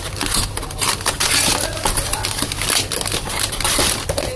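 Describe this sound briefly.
Plastic bags and cardboard packaging crinkling and rustling in irregular handling noises as a boxed shaver is unpacked by hand.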